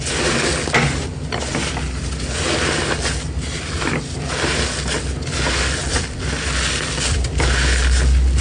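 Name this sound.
slime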